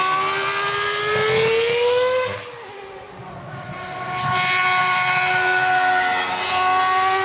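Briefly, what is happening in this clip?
Ferrari racing cars, a former Formula 1 car and a sports prototype among them, passing one after another at full throttle. Their high-revving engines climb steadily in pitch as they accelerate through each pass, with sudden breaks between passes.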